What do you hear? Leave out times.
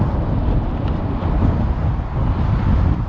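Road and wind noise from a car driving along a paved highway: a steady low rumble.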